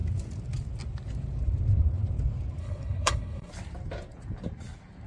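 Fire burning in a sunken clay oven (tandoor), a steady low rumble of flames with two sharp cracks. About three and a half seconds in it gives way to quieter crinkling of aluminium foil being opened around roasted meat.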